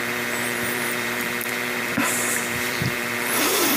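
Steady low mains hum, a faint electrical drone. There is one small click about two seconds in and a soft rustle near the end.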